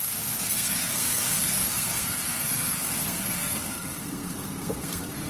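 A steady low mechanical hum under an even hiss.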